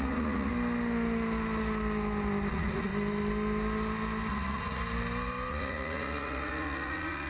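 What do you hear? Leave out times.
1999 Yamaha R6's inline-four engine heard from onboard at high revs. Its note climbs and falls with the throttle through corners and straights, and dips sharply and briefly at gear changes several times. Heavy wind rumbles on the microphone.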